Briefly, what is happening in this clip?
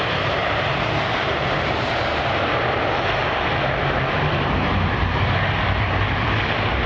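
Boeing 727-200 Super 27's three Pratt & Whitney JT8D turbofan engines at take-off thrust, a loud steady jet noise through the take-off roll and lift-off.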